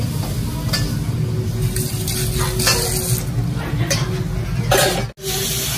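Stir-frying in a restaurant wok: food sizzling under a steady low rumble, with a metal ladle scraping and clanking against the wok several times and a louder clatter near the end.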